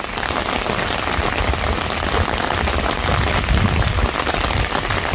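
Steady rain falling on pond water and a wet wooden boardwalk: a dense, even patter of drops.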